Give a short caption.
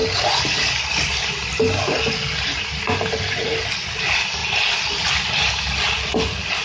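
Chicken, small onions and carrot sticks sizzling in oil in a nonstick pan while a spatula stirs them, with a few sharp knocks of the spatula against the pan.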